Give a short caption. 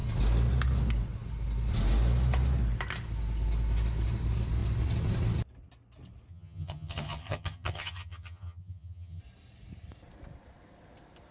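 Large off-road truck's engine running loudly with a deep low rumble, rising at times, while its tyre rolls over a plastic toy car and the plastic cracks.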